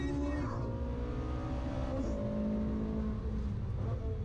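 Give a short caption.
Ferrari 458 Spider's 4.5-litre V8 heard from inside the cabin at track speed. It revs up through the gears and drops back again and again, over a heavy, steady rumble of road and wind noise.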